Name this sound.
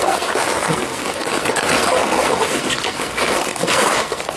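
rustling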